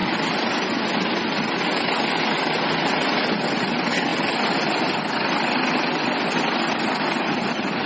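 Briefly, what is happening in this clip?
A steady engine drone that runs on evenly without pauses or changes in pitch.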